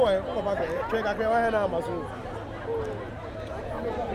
1145 Wilson, chicago: TRUMAN COLLEGE during Fire Drill
During my arabic class, firedrill, people hanging around outside, truman college, chatter